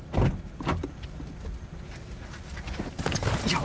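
Sounds inside a car cabin: a loud thump about half a second in and a lighter knock soon after, over a steady low rumble, with small clicks and rustling near the end.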